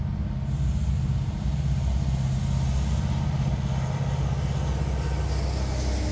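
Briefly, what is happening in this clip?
Diesel-electric freight locomotives passing close by, their engines rumbling loudly.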